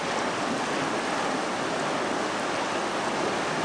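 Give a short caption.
Steady rushing of a swollen, muddy river in flood.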